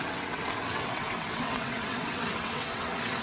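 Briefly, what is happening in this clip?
Stream water gushing steadily out of an underground collector pipe into open water.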